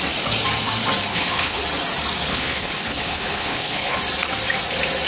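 Kitchen faucet running steadily into a sink, the stream splashing over raw poultry pieces as hands rinse and turn them.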